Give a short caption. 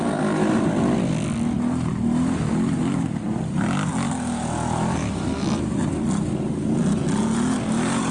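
Several ATV (quad bike) engines revving hard together, their pitches rising and falling and crossing as the quads race through deep mud and water.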